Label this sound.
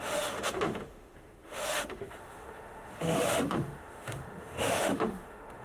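chainsaw file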